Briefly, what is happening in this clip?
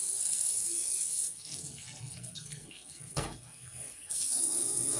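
Kitchen tap running into a stainless steel sink as dishes and a cutting board are rinsed. The flow is shut off and turned on again a few times, and there are a few short knocks of items handled in the sink.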